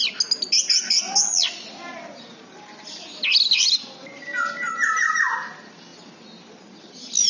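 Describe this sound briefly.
Orange-headed thrush (anis merah) singing.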